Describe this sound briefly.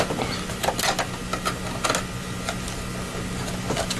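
Small irregular clicks and ticks of a screwdriver turning the screws of an iMac's memory-bay cover as they are tightened.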